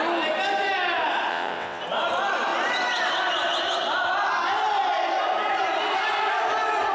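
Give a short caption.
A group of young people shouting, calling and laughing over one another, echoing in a large sports hall, with a few thuds of feet on the hard floor.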